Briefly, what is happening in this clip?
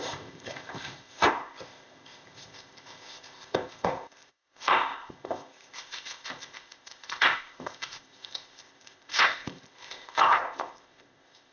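Chef's knife chopping Korean radish on a wooden cutting board.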